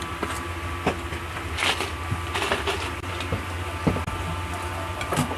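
Eating sounds of soft white bread being bitten and chewed: a few short, scattered clicks and rustles over a low steady hum.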